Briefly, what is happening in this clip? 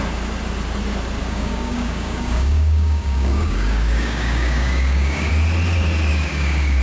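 A 2007 Audi S3's turbocharged four-cylinder engine, breathing through a Milltek aftermarket exhaust, running on a chassis dynamometer during a power run.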